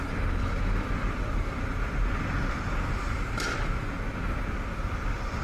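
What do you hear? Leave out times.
Motorcycle riding at town speed, heard from a helmet-mounted camera: steady wind and road noise over the low rumble of a Honda CBF500's parallel-twin engine.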